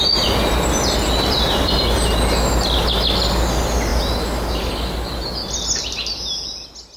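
A small songbird singing in short chirping phrases over a steady outdoor background hiss, both fading out near the end.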